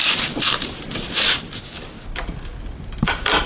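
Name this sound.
bamboo splitting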